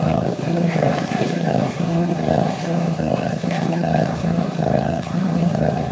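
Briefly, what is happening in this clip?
Small domestic cat purring steadily, the purr pulsing evenly in time with its breathing.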